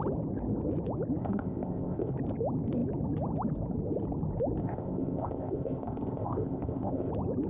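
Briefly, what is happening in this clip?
Steady bubbling and gurgling of liquid, with many short rising blips like bubbles popping.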